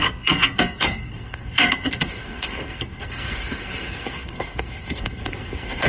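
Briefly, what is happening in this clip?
Screws being backed out of a microwave's control circuit board with a screwdriver: small metallic clicks, taps and clatters at irregular intervals as the tool works and the loose screws are set down on the metal casing.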